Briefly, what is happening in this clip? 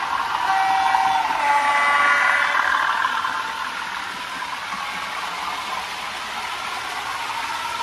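Bachmann OO gauge Class 37 model locomotive running, its Zimo sound decoder playing a diesel engine sound through the model's small speaker.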